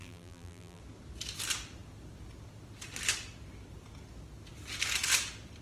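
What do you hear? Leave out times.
Hardened chocolate-coated Wheaties clusters being picked off a tray one at a time and set on a plate.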